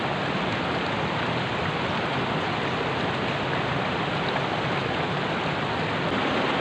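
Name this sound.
river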